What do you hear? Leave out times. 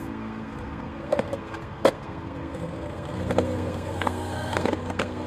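Skateboard wheels rolling on pavement, with several sharp clacks and knocks of the board.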